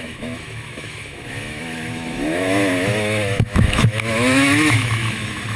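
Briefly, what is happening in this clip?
KTM dirt bike engine recorded on board, revving up and down again and again as the throttle opens and closes and the gears change.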